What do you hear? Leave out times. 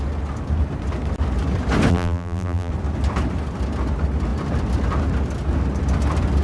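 Car driving along a road: a steady low rumble of engine and tyres, with a few short knocks.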